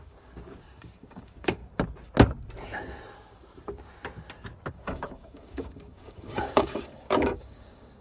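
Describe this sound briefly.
A pry bar working a skid steer's recirculation air filter out from behind the seat: irregular clicks and knocks as the metal retaining clips pop loose, with scraping of metal on the plastic filter housing between them.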